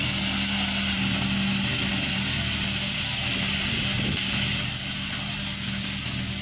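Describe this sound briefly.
Black Shark 800 remote-controlled mower's engine running steadily, growing fainter as the mower drives away.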